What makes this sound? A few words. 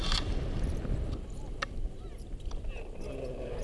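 wind noise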